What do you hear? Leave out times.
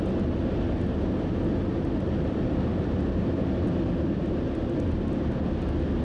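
Steady road noise inside a car cruising at highway speed: tyre roar on the pavement and engine drone, holding even throughout.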